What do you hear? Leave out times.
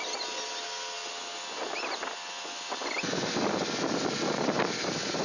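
Strong sandstorm wind rushing steadily.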